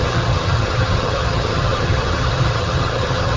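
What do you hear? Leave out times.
Steady rushing air with a low hum from soldering-bench air equipment, swelling a little at times.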